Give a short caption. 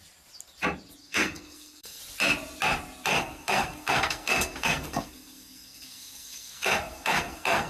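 Hammer blows on a chisel cutting a hole through a thick wooden slab, each strike with a short ring.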